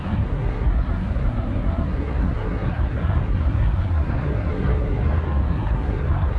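A Boeing 777-200ER's two Rolls-Royce Trent 800 turbofans at takeoff thrust as the airliner climbs away just after liftoff: steady, loud jet noise with a deep rumble.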